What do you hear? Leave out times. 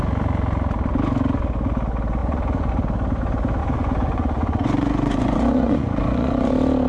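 Dirt bike engine running under load as it is ridden along a dirt track, its pitch repeatedly rising and falling with the throttle.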